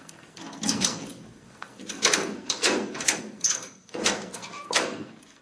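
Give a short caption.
A key being turned in an apartment door lock and the door handle worked.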